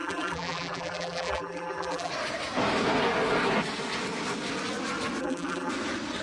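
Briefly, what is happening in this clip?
Military jet engines running in a continuous rushing noise, broken by abrupt cuts where different clips are joined.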